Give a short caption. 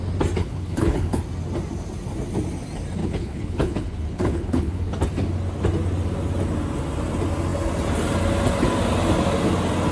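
A train running on the rails.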